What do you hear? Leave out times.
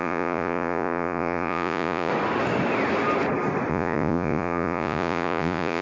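Continuous urban background noise with no clear single source: a steady rumble and hiss.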